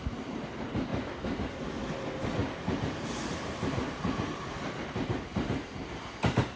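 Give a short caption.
JR East E231 series electric multiple unit pulling out and accelerating past, its traction motors giving a rising whine as it gathers speed, with the wheels clattering steadily over the rail joints.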